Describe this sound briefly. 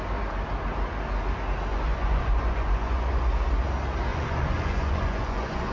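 Steady highway traffic: cars and trucks passing with a deep rumble.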